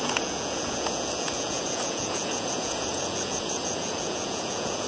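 Crickets chirping in a steady high trill over a low hiss of background noise.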